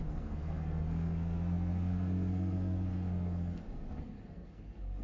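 Mercedes-Benz 1513 truck's six-cylinder diesel engine pulling steadily under acceleration, heard from inside the cab. About four seconds in the engine note drops away and quietens for about a second, then picks up again near the end.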